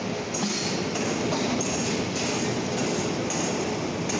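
Steady din of factory machinery, with short bright hissing bursts recurring every half second or so.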